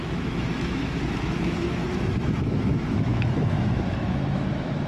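1985 Chrysler Fifth Avenue's 5.2-litre (318) V8 running at low speed as the car drives off, a steady low engine rumble.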